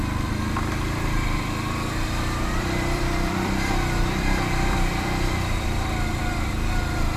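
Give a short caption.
ATV engine running under way, its pitch rising and falling with the throttle.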